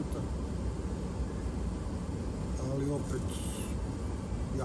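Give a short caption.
Steady low rumble of tyres and engine heard from inside a car's cabin while driving along a winding mountain road.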